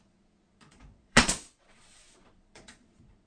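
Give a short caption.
Pneumatic crown stapler driving 1/4-inch crown, 1-1/4-inch staples through a steel drywall corner bead.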